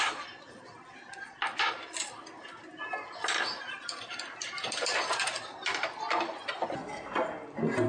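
Scattered metal clicks and clinks as small Allen screws and an Allen key are handled and set down on a scroll vacuum pump's housing and bench, then a short low rub near the end as the pump's fixed scroll housing is worked loose.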